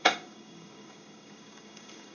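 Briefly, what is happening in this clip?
Slow-running N gauge model freight train clicking on the track as it shunts.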